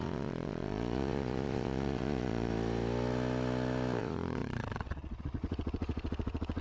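Husqvarna 701 Supermoto's single-cylinder engine, breathing through a Wings exhaust with no baffle and an open airbox, revved up for about two seconds, held steady at high revs, then dropped back to idle about four seconds in. It is loud, and the owner thinks the exhaust packing is dead.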